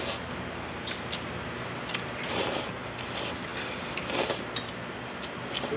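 Noodles being slurped from a bowl in several short, noisy slurps a second or so apart.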